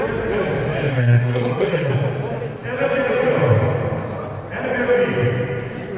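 Speech: voices talking throughout, with no other clear sound standing out.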